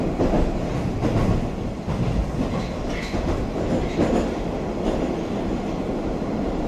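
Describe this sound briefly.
Moscow metro 81-760/761 'Oka' train heard from inside a passenger car while running: a steady rumble of wheels on rails and running gear, with occasional clicks and knocks from the track.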